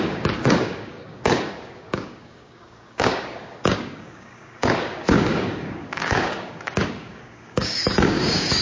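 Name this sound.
fireworks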